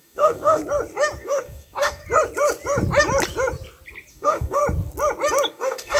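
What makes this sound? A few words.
animal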